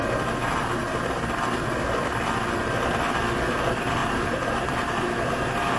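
Small electric motor and gear drive of a Southern VP teardrop rotating dash light, whirring steadily as the reflector turns.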